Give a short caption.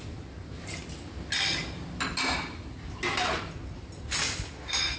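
Cooking pots and utensils clinking and clattering off-camera.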